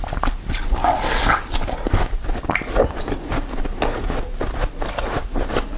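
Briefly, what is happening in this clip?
Close-miked mouth sounds of eating a frozen jelly log: wet sucking and slurping with crackles and small bites on the icy jelly, going on steadily without a break.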